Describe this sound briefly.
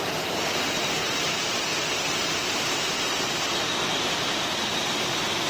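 Steady, loud rush of running and spraying water from processing-line equipment.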